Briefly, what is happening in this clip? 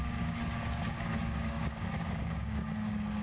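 Superkart's 250 cc two-stroke twin-cylinder PVP engine running hard.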